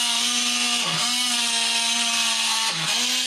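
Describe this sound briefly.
Oscillating multi-tool cutting into the sink cabinet's floor panel.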